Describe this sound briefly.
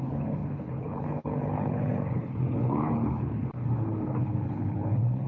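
Several stock car engines idling together in a steady drone.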